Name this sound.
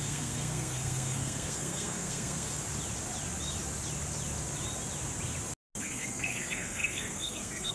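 songbird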